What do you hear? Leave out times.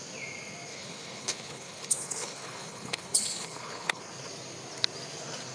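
Steady chorus of forest insects, with a few sharp clicks.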